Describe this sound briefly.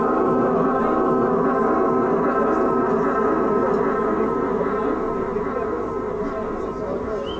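A steady, buzzing drone from the band's amplified instruments, with many overtones stacked on one another.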